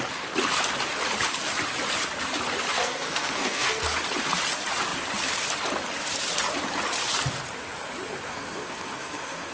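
Shallow river water rushing steadily over rocks, with close, irregular splashing and sloshing as hands scoop and move water in the shallows; the splashing stops about three-quarters of the way through, leaving the steady rush.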